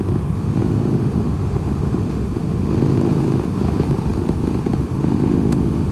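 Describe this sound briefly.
A domestic cat purring steadily, with gentle swells, as it lies on its back being stroked on the belly, a sign of a relaxed, content cat.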